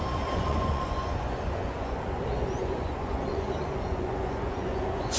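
Sydney Trains double-deck electric train standing at the platform with doors shut, its equipment running with a steady rumble; a steady high tone stops about a second in and a lower steady hum sets in. A short, sudden burst of hiss comes near the end.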